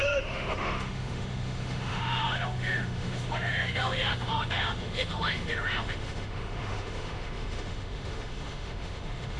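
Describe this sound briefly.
Truck engine rumbling steadily, heard inside the cab, under a CB radio conversation: a man talking into the handheld mic, with replies coming back thin and narrow over the radio speaker.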